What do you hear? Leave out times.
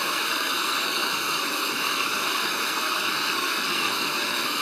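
MSR Pocket Rocket canister stove burning with a steady gas hiss that holds constant throughout. The burner is running below full blast.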